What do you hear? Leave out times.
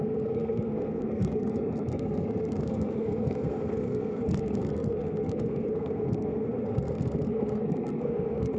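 Riding noise from a bicycle's knobby tyre rolling on a concrete road: a steady hum over a low rumble, with small rattles and clicks throughout.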